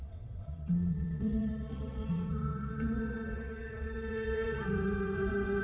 Kienitz, Letschin, Kirchencafe - Tempeljazz, concert
stepping inside the church, listening to a concert by Manfred Sperling, Papasax and Nikolas Fahy, remarkable sounds of a Hang, a new percussive instrument
(Sony PCM D50, DPA4060)